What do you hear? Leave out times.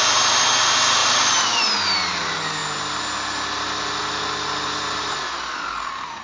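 Hoover Performer bagged cylinder vacuum cleaner running on its minimum setting, with an air-driven turbo brush on a carpet mat. The brush's turbine whine rises and falls again and again as the brush is pushed back and forth.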